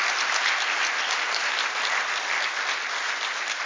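Concert audience applauding: many hands clapping in a dense, even patter that eases slightly near the end.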